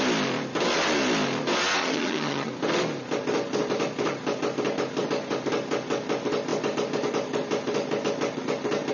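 Yamaha Jupiter 200cc sleep-engine motorcycle on a new open KNT racing exhaust: two quick throttle blips whose revs fall away, then idling with a choppy, pulsing exhaust beat.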